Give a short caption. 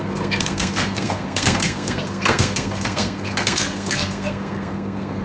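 A small Maltese dog jumping up against a metal fridge door.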